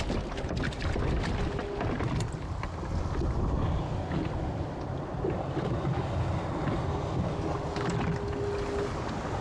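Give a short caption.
Choppy sea surf splashing and sloshing around a jet ski, with wind buffeting the microphone.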